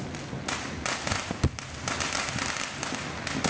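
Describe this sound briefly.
Many fireworks and firecrackers going off across the city at once: a dense, unbroken crackle of overlapping pops and bangs.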